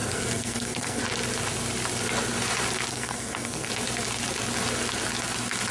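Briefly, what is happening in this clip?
Freezing rain falling on snow and a pickup truck: a faint steady hiss full of tiny scattered ticks as the drops hit and freeze.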